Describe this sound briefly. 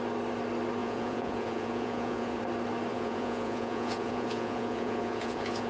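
A steady electrical hum with a clear low tone, under a few soft taps and light knocks from chicken breast being dredged in flour on a glass plate.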